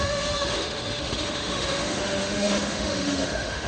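Freight train of loaded limestone hopper wagons rolling slowly over the rails, a steady rumble of wheels with a steady high tone from the wheels running through it.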